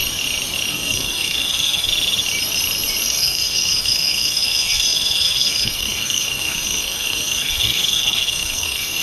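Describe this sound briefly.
Woodland ambience of insects chirping in steady, evenly repeated high-pitched pulses.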